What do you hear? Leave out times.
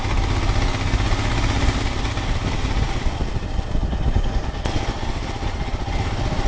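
Royal Enfield Himalayan motorcycle's single-cylinder engine running as the bike is ridden along, a continuous loud rumble with no break.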